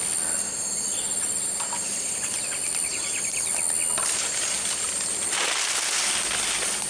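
Steady high-pitched drone of insects, crickets or cicadas, in tropical scrub. Leaves and undergrowth rustle loudly about five and a half seconds in and again near the end.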